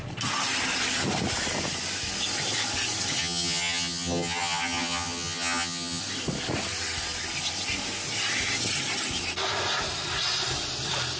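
High-pressure water spray rushing onto washing-machine parts in a steady hiss, starting about half a second in, with a few knocks along the way.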